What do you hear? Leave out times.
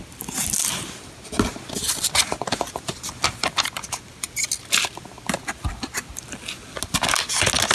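Paper being cut and torn as a cigar box is opened: a knife slits the paper warranty seal, with scattered taps and clicks from handling the box.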